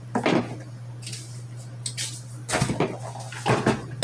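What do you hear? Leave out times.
A large riflescope being lifted out of its cardboard box and foam inserts: foam and cardboard rustling and scraping with scattered clicks and knocks.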